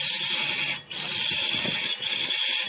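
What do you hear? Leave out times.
Turning tool cutting into a redwood blank spinning on a large wood lathe: a steady, hissing scrape, broken often by brief gaps.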